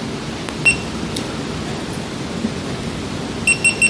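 GoPro Hero Session action camera: its button clicks once and the camera gives a short high beep about a second in. Near the end comes a quick run of short high beeps, the camera's signal that it is stopping recording and shutting off.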